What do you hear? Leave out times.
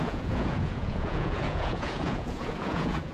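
Strong wind buffeting the microphone in irregular gusts, with a heavy low rumble, over the wash of waves against a seawall.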